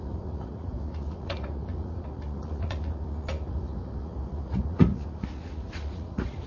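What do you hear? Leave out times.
Hand work on a car's rear differential and its mounts from underneath: scattered light clicks and taps.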